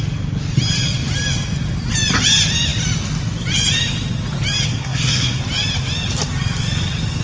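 Repeated high, chirping animal calls in short quick runs, several a second, over a steady low hum.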